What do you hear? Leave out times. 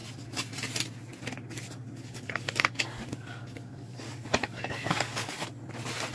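Wrapping paper rustling, crinkling and tearing as a present is unwrapped.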